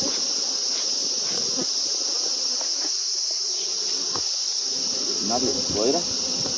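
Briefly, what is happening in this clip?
A steady high-pitched insect drone runs throughout.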